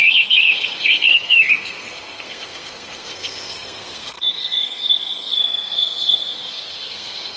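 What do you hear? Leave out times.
Songbird singing.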